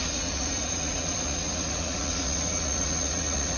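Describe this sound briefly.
Doosan Puma TT1800SY CNC turning center running its lower-turret live tooling: a steady high whine over a low machine hum.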